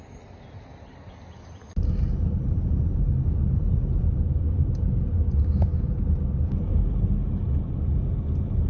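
Low, steady rumble of an SUV driving on a paved road, heard from inside the cabin, starting abruptly about two seconds in after a quieter stretch of outdoor ambience.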